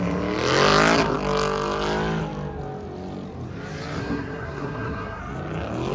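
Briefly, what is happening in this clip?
Truck engines revving and driving by, their pitch rising and falling again and again.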